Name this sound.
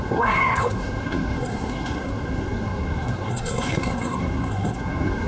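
cat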